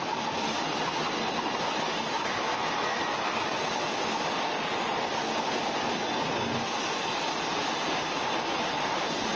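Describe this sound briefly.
Steady running noise of food-processing machinery on a surimi crab-stick production line: an even, unbroken hiss-like drone with a faint steady hum in it.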